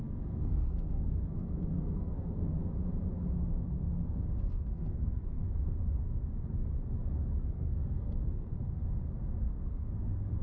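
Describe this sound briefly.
3.0-litre Duramax LM2 inline-six turbodiesel running hard under load up a long grade, a steady drone.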